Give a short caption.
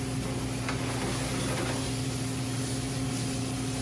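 Shrimp sizzling in butter and sauce in a sauté pan over a gas burner.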